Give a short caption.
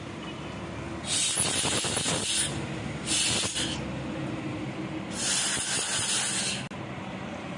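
Compressed-air blow gun fired in five short blasts of hiss into the cylinder bore of a 30-ton hydraulic jack, blowing it clean, over a steady machine hum.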